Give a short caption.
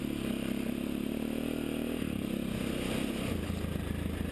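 KTM trail motorcycle engine running under load, its revs rising and falling with the throttle over a rough track.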